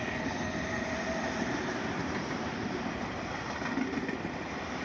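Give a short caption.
Tobu Tojo Line electric commuter train passing at close range over a level crossing: steady running noise of wheels on the rails, with some clickety-clack.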